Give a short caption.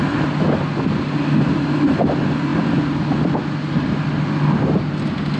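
Caterpillar 535D log skidder's diesel engine running steadily under way with a constant low drone.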